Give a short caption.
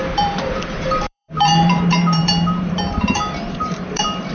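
Metal livestock bells on a grazing herd of water buffalo and cattle, clinking and ringing irregularly as the animals move.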